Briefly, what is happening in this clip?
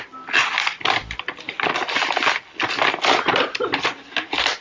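Brown paper padded envelopes and spiral-bound booklets rustling and crinkling as the booklets are handled and pushed into the envelopes, with a few soft knocks against the desk.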